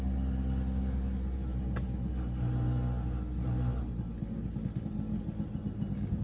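Auto rickshaw's freshly rebuilt engine running steadily, then turning rougher and more uneven about four seconds in.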